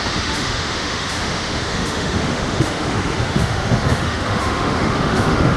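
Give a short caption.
Sea surf breaking and washing over a rocky shore, a steady rushing of foaming water.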